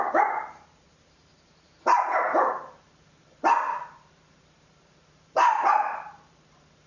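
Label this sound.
dog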